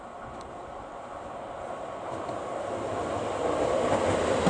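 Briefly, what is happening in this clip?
Keisei 3000-series electric commuter train passing through a station at speed without stopping, its wheels clattering over the rail joints in a rapid run of clicks.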